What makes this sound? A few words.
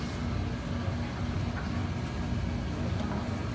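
machine hum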